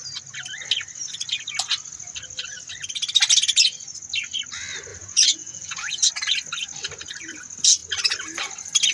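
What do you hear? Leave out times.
Birds chirping.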